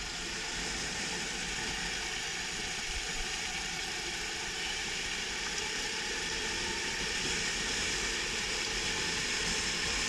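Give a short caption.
Racing kart's engine running at speed on track, heard from the kart's onboard camera as a steady, dense mechanical hash with a rattle over it and a pitch that drifts faintly up and down.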